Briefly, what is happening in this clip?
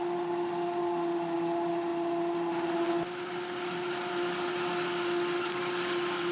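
Claas Jaguar 840 forage harvester chopping maize: a steady high-pitched whine from its chopping gear over the engine and crop flow.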